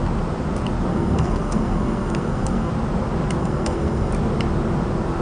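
Irregular, scattered clicks of a computer mouse and keyboard being worked, over a low steady background hum.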